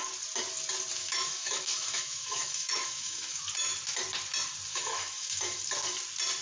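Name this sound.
frying pan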